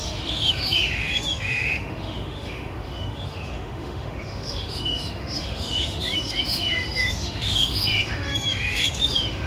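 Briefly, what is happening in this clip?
Songbirds chirping and twittering in trees: many short, high calls in quick bursts, over a steady low rumble.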